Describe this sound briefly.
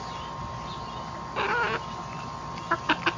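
Hens clucking as they peck at food.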